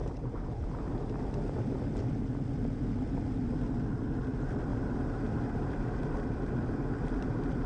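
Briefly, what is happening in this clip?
Loud, steady wind rumble on an action camera's microphone from a fast road-bike descent.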